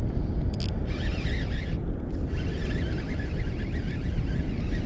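Steady low rumbling noise of wind buffeting the microphone, with faint wavering higher sounds over it.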